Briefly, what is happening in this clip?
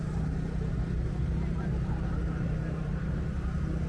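Crowd chatter from many people talking at once, over a steady low rumble.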